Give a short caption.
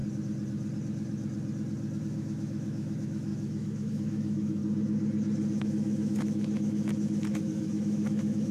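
2000 Mercury Grand Marquis V8 idling steadily through a dual exhaust with single-chamber Flowmaster mufflers.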